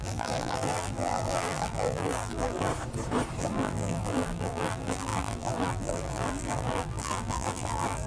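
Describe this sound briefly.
Metal spoon scraping and gouging thick, soft freezer frost off the freezer wall, in a run of quick, crunchy scrapes.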